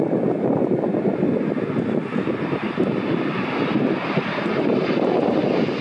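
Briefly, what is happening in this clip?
Boeing 777 airliner landing.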